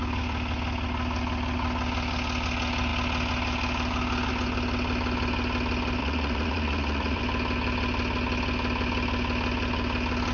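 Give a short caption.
Diesel tractor engine running with a steady note.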